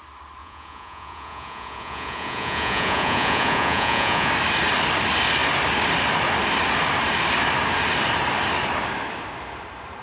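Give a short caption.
A train passing at speed.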